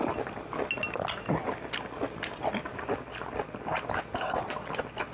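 Close-up eating sounds: slurping soup and rice vermicelli noodles from a bowl, with chewing and short clicks of chopsticks against the porcelain bowl. A slurp at the start and another near the end, with smaller clicks and mouth sounds between.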